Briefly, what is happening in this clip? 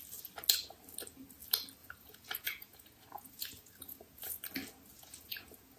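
Close-miked chewing of chicken curry and rice: a steady run of soft wet chews, lip smacks and small mouth clicks.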